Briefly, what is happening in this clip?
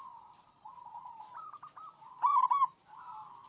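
Zebra dove (perkutut) cooing.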